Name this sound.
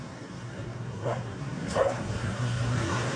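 vehicle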